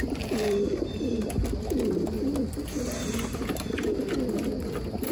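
Several homing pigeons cooing, their low wavering coos overlapping without pause, with a sharp click near the end.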